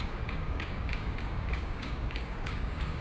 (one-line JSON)
{"title": "JinBei Park, Taipei City - in the Park", "date": "2014-02-15 13:52:00", "description": "Sitting in the park, Cloudy day, Pigeons Sound, Traffic Sound, Binaural recordings, Zoom H4n+ Soundman OKM II", "latitude": "25.06", "longitude": "121.54", "timezone": "Asia/Taipei"}